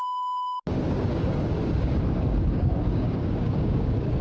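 A TV test-card beep: one steady high tone lasting under a second, switched on and off abruptly. It is followed by a loud, steady noise with a heavy low rumble.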